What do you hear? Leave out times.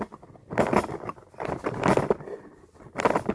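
Handling noise from the camera being moved and set back in place: irregular clusters of taps, clicks and scrapes, several times, with short gaps between them.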